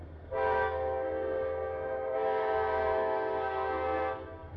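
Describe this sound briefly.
Multi-chime air horn of the F40PHM-2C diesel-electric locomotive sounding the grade-crossing signal: two long blasts, one short and a final long one.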